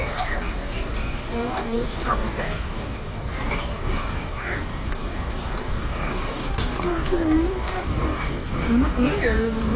On a path in the forest, watching the downhill city and river. A chairlift with talking passengers floating constantly above my head. Finally I am joined by a dutch tourist family.
Vianden, Berg, Wald, Sessellift
Auf einem Weg im Wald Blick auf die Stadt und den Fluss im Tal. Ein Sessellift mit sich unterhaltenden Passagieren schwebt ständig über meinem Kopf. Am Ende schließt sich mir eine niederländische Touristenfamilie an.
Vianden, forêt de montagne, télésiège
Sur une promenade dans la forêt. Vue de la ville et la vallée du fleuve. Des télésièges avec passagers parlants au-dessus de ma tête. A la fin, une famille de touristes hollandais se joint à moi.
Project - Klangraum Our - topographic field recordings, sound objects and social ambiences
Vianden, Luxembourg